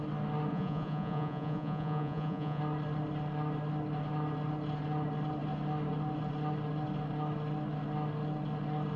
mountain top tower guide wires
São Pedro do Sul, Portugal, 27 June 2008